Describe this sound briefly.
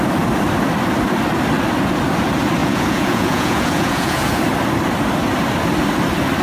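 Gulf surf breaking and washing up the sand in a steady, loud rush, with wind on the microphone.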